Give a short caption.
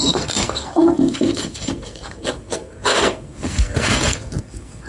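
A puppy sniffing and snuffling hard at the gap under a door where a rat is hiding, in a string of short sudden bursts.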